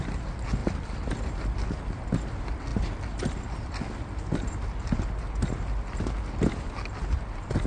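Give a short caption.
Footsteps of a walker on a packed dirt trail at a steady walking pace, a run of irregular soft knocks, over a steady low rumble.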